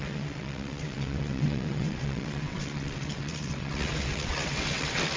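Thunderstorm: rain hissing steadily over a low rumble, with a steady low hum underneath. The rain hiss swells about four seconds in.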